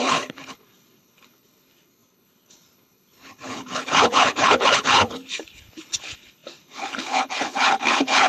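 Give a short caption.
Hand saw cutting through a green bamboo culm: a short bout of back-and-forth strokes, a pause.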